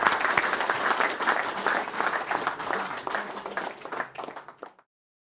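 Audience applauding, a dense patter of many hands clapping that thins out and cuts off suddenly about four and a half seconds in.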